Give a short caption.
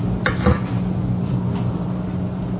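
A kitchen knife slicing through a log of rolled cinnamon-roll dough.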